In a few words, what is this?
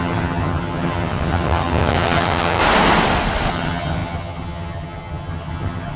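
ocean waves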